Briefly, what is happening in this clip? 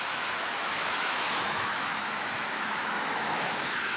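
Freeway traffic passing close by at highway speed.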